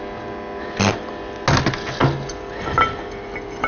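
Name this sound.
arc welder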